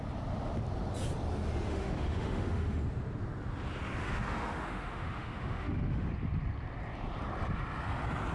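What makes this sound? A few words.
car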